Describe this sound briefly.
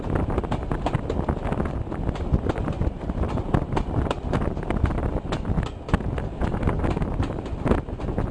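Wind buffeting the microphone at an open carriage window, over the rumble of a moving train, with irregular clicks and knocks from the coaches' wheels on the track.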